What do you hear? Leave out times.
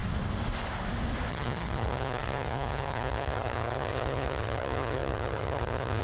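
Boeing 747 freighter's jet engines during landing.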